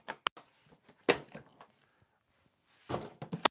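Hard plastic Milwaukee Packout tool box being unlatched from a stack, lifted off and set down on a concrete floor. A few sharp clicks come at the start, a single thunk about a second in, and a cluster of knocks near the end.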